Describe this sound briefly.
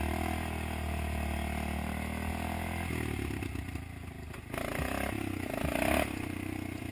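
Engine of an off-road machine revving up and down as it rides a rough dirt trail, with rattles and knocks from the bumps.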